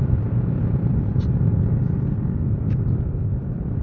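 Car driving along, heard from inside the cabin: a steady low rumble of engine and tyre noise.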